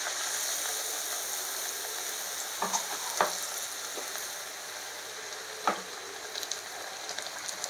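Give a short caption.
Batter-coated raw plantain slices deep-frying in hot oil in an iron kadai.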